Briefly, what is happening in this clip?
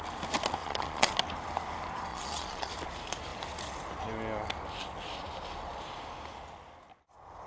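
A steady rushing noise with a low rumble on a handheld camera's microphone outdoors.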